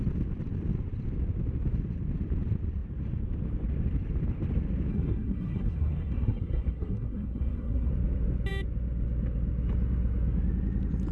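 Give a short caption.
Motorcycle running at road speed with heavy wind buffeting on the microphone over the engine.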